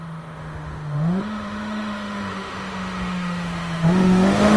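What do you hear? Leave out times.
Honda S2000 inline-four on its stock exhaust under full acceleration as it drives past.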